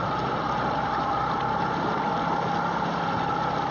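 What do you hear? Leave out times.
A boat's engine running at a steady pitch, with wind and water noise.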